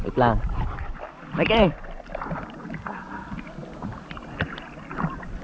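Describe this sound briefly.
Sea water sloshing and splashing around a camera held at the surface.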